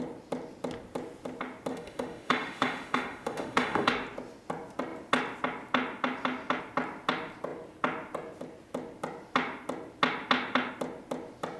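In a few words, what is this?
tapping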